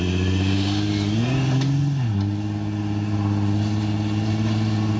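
Volkswagen Touareg's 3.0-litre V6 TDI diesel engine pulling under load as the SUV crawls up a steep muddy step. The revs rise about one and a half seconds in and drop back, with one sharp click near the two-second mark, then the engine settles to a steady pull.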